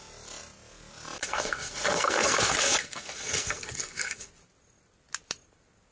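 Dry bamboo leaf litter and sheaths crackling and rustling as they are disturbed, loudest one and a half to two and a half seconds in, followed by two sharp clicks about five seconds in.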